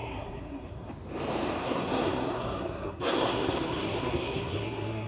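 A woman breathing deeply and audibly close to the microphone while holding a yoga lunge: two long breaths, the second starting about three seconds in.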